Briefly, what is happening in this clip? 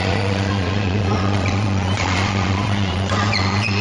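Badminton play in a hall.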